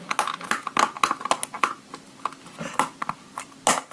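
Small plastic slime tub being handled and its lid pressed on: a quick run of plastic clicks and crackles in the first two seconds, scattered clicks after, then one sharper click near the end.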